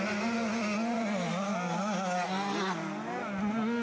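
Motocross dirt-bike engines revving, their pitch rising and falling continuously as the riders work the throttle, with more than one bike running at once.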